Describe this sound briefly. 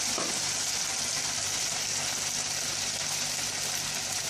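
Batter-coated plantain slices deep-frying in hot oil in a wok: a steady sizzle.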